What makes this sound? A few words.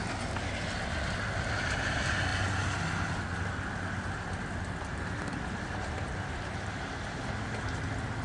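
wind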